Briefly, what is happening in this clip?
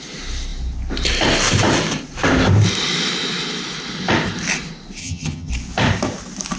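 Close-up handling of a small tape-recorder toggle switch and a thin metal pin.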